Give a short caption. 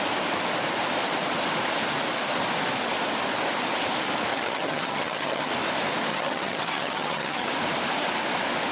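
River whitewater rapids rushing, a loud, steady roar of churning water.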